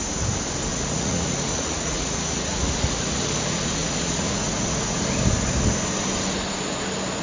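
Steady, high-pitched drone of insects, with a faint low engine hum beneath it.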